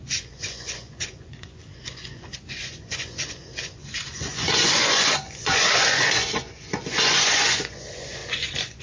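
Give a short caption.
Hands handling rolling papers and a hand rolling machine over a metal tray.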